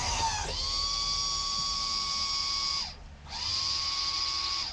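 Electric hydraulic pump motor of a 1968 Oldsmobile Cutlass convertible's power top whining as it drives the top-down cycle through the new hydraulic cylinders and lines. It runs for about three seconds, stops briefly, then runs again for about a second and a half, winding up in pitch at each start and down at each stop.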